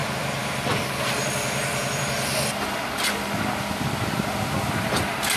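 Truck-mounted concrete boom pump and transit mixer trucks running steadily during a pour, with several short sharp knocks.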